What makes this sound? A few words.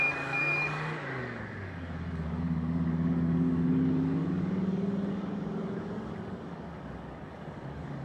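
diesel locomotive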